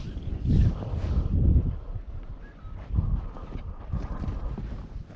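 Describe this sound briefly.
Footsteps on grass and the rustle and clicks of a nylon long net and its stake being handled, with gusts of wind rumbling on the microphone.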